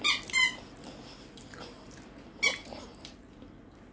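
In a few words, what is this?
animal call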